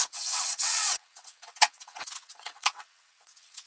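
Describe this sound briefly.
Hand rasp scraping wood in uneven strokes with short pauses between them, cleaning out the notch of a lap joint in pine.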